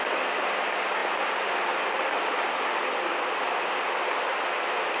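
Steady hiss of microphone and room noise, with a few faint, scattered clicks from a computer mouse as text is selected in a code editor.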